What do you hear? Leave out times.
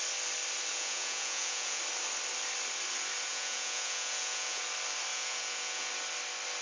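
A pressure washer spraying water.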